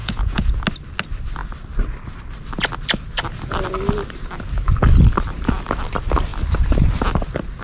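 Missouri Fox Trotter's hooves clip-clopping on a paved road as the horse moves on, in irregular sharp hoofbeats over a low rumble.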